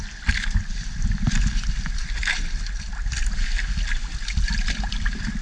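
A gill net being hauled in by hand over the side of a wooden outrigger boat: irregular splashes and drips of water coming off the net, over a steady low rumble.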